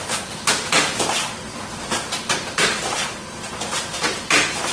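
About four sharp slaps of strikes and parries landing on arms and a padded focus mitt in a sparring drill. The last one, near the end, is the loudest.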